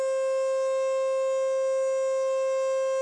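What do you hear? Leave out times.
E.D. Bullard 'Weltex' outdoor warning siren, taken for a Model 3H27, sounding its full-alert signal: one loud, steady tone held at a constant pitch, with strong overtones.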